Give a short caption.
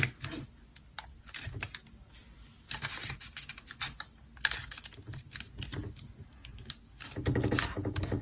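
Origami paper being folded and creased by hand against a tabletop: irregular crinkles, rustles and small taps, coming in clusters with quieter gaps between.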